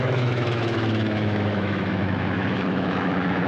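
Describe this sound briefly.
A large formation of Spitfires flying past, their piston engines droning together.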